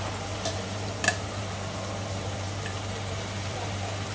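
Stir-fried vegetables sizzling quietly in a wok, with a few light metal clinks from the utensils.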